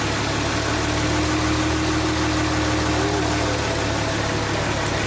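LQ9 6.0-litre V8, swapped into a Mazda RX-7 FD, idling steadily, heard from underneath close to its exhaust headers.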